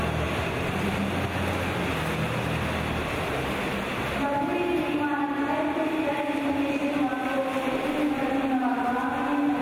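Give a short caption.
Swimming race in an echoing indoor pool hall: a steady wash of splashing water and crowd noise over a low hum.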